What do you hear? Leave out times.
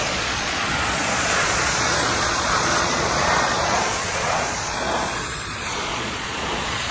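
High-pressure water jet from a Promac M36 3600 PSI pressure washer's lance blasting mossy concrete and stone: a steady hiss of spray.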